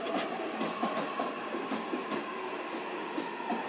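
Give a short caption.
Electric train slowing down: several whining tones fall steadily in pitch as it brakes, over rattling and squealing wheels.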